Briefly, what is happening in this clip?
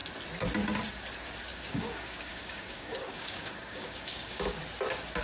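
Tap water running steadily into a sink while a blender jar is rinsed out, with several hard knocks and clunks of the jar and its parts.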